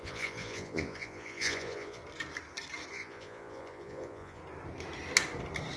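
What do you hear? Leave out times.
Small clicks and rubbing from stiff electrical wires and a plastic Wi-Fi mini smart switch module being pushed into a wall box by hand.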